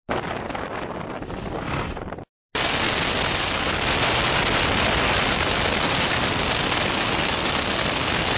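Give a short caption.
Loud, steady rush of wind and road noise from a moving car, with wind buffeting the phone's microphone.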